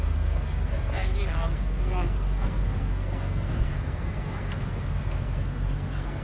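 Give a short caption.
Road traffic with double-decker bus engines running in a steady low rumble, broken by a few short hisses.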